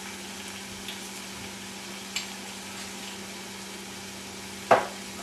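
Diced vegetables frying gently in oil in a stainless steel pot, a steady sizzle with a constant low hum under it. A couple of faint clicks, and one short sharp knock about four and a half seconds in.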